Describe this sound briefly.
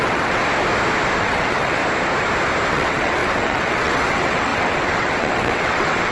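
Loud, steady rush of wind and propeller noise on the microphone of an action camera carried aboard a Mini Talon RC plane in flight.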